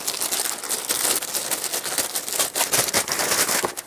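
Parcel packaging crinkling and rustling as it is unwrapped by hand, a quick irregular run of small crackles.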